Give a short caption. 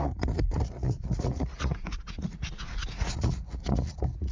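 Continuous scraping, rubbing and knocking from the camera being moved over a concrete floor, with a heavy low rumble. This is handling noise on the camera's own microphone.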